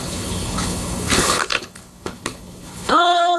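Homemade cardboard spinner with a pencil stub for an axle spinning on a tabletop: a steady rattling whir for about a second and a half, then a few clicks and clatters as it slows and tips onto one corner. A voice exclaims near the end.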